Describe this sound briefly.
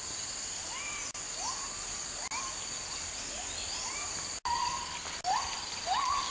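Gibbons (Hylobates) calling from the rainforest canopy.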